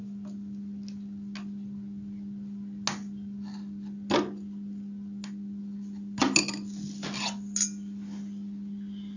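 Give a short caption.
Glass bowls and kitchenware clinking and knocking as they are handled, with short separate clinks scattered through.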